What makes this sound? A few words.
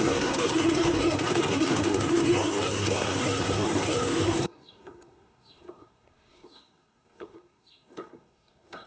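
drill press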